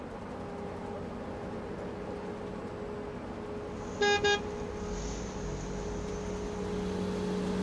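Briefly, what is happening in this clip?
Car engine running steadily and slowly getting louder.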